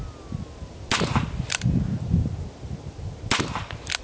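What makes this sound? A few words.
revolver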